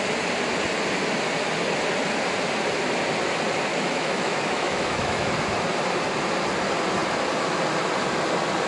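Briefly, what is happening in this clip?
River water rushing over a line of rocks in shallow rapids: a steady, even rush of water.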